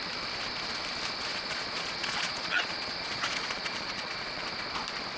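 Trail camera's own microphone picking up a steady high hiss, with a single short, loud animal call about three seconds in and a few fainter short sounds around it.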